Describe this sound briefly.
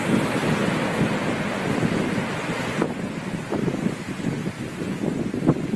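Ocean surf washing up a beach, with wind buffeting the microphone.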